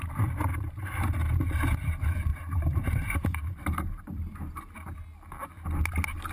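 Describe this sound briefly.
Water lapping and splashing against the hull of a small Sunfish sailboat under way, with a low rumble of wind buffeting the deck-mounted camera's microphone. The level rises and falls unevenly.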